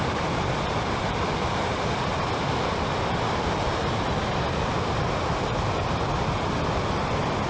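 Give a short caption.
Big winter-swell waves breaking: a loud, steady rush of surf and whitewater with no distinct single crashes.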